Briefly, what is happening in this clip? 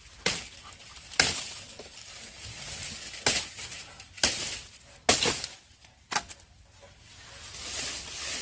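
A blade chopping sugarcane.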